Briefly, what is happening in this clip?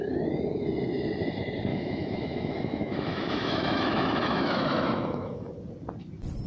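An anar fountain firework burning inside a lidded steel tin.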